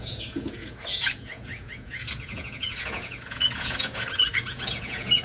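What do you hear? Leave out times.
Lovebirds, Fischer's lovebirds, giving short high chirps at irregular intervals, with a few raspy chattering stretches and small clicks in between.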